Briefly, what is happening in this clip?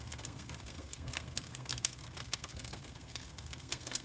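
Wood fire in an open fireplace grate crackling, with many irregular sharp snaps and pops from the burning logs over a low steady hum.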